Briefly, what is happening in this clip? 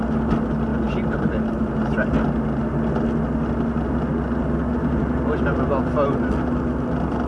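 Triumph TR7 engine running at a steady, light cruise, heard from inside the cabin with tyre and road noise.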